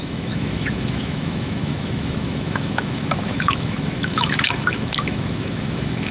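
Water sloshing and lapping around an angler wading in a reservoir, with a few small splashes and clicks bunched about three and a half to four and a half seconds in, over a steady low background rumble.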